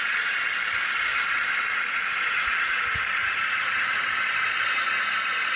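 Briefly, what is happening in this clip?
Sound-fitted model Class 52 'Western' diesel locomotive running, its DCC sound decoder playing a steady diesel engine sound through a small onboard speaker.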